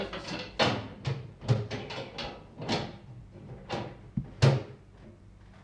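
Metal panels of a wall-mounted railway signal control panel clattering and knocking as they are handled and taken down: about ten sharp knocks and rattles, stopping about four and a half seconds in.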